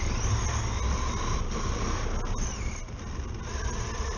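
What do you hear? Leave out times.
Traxxas Slash RC truck's electric motor and drivetrain whining, rising and falling in pitch as it speeds up and slows, over heavy rumble from its tyres on wet pavement and wind on the onboard camera.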